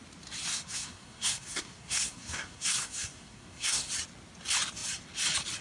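Cardboard baseball trading cards sliding against one another as a stack is thumbed through by hand: a dozen or so short swishes, about two a second.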